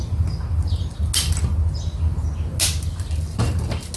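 Two sharp clicks, about one and a half seconds apart, then a few fainter ticks as the opened submersible pump's top housing, wiring and cutters are handled. Small birds chirp in the background over a low steady hum.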